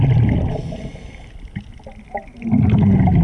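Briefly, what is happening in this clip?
Scuba diver breathing underwater through a regulator.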